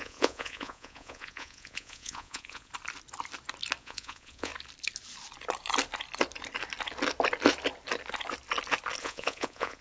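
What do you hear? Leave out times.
Close-miked chewing of blanched Pacific spiny lumpsucker, a chewy, gelatinous food: a continuous run of quick wet mouth clicks and bites.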